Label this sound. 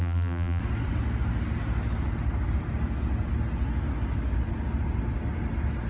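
low hum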